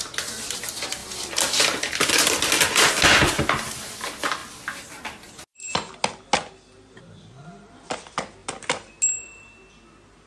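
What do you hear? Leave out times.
Paper bag crinkling and rustling in a dense run of crackles as a cat drags and tugs at it. After a cut, a few separate sharp clicks and taps.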